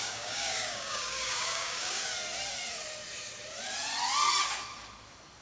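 FPV quadcopter's brushless motors and propellers whining, the pitch falling slowly as throttle eases off, then rising again with a burst of throttle before fading.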